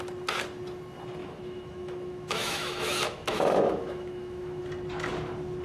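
Cordless drill with a Phillips bit driving a screw into a machine's bottom panel in one short burst a little past halfway, with shorter clatters and rustles of handling around it.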